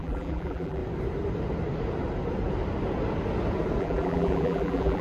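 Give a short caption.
New York City subway train running through the station, its noise growing steadily louder.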